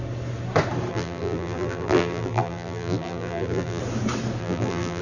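Long cardboard rifle box being handled and cut open: a few sharp knocks and scrapes of cardboard, the loudest about two seconds in, over a steady low hum.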